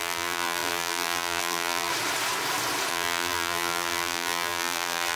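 Chopped vegetables and dry rice sizzling steadily in olive oil in a frying pan: an even, constant hiss.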